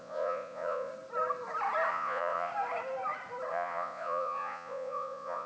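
A pack of hunting hounds baying together: many overlapping, wavering dog cries with no break.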